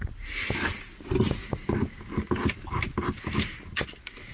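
Paper handling: old instruction sheets and a booklet rustling and scraping against a telescope's carrying case, with many small clicks and knocks. A brief hissing rustle comes about half a second in.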